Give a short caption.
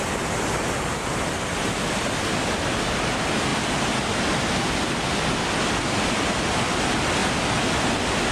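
Whitewater rushing over a river weir: a loud, steady rushing noise that never lets up.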